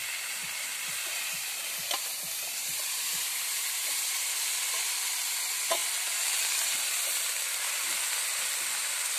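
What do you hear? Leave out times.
Shredded cabbage sizzling in hot spiced oil in a karai as a metal spatula stirs it, with a few sharp clacks of the spatula against the pan.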